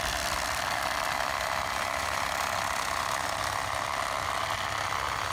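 Electric fillet knife running steadily with an even motor buzz as its blades slice a flounder fillet away from the backbone.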